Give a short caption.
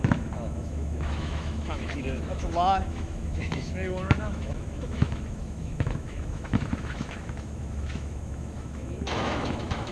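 A basketball bouncing now and then on an outdoor asphalt court: single sharp bounces spread through, with no steady dribble rhythm.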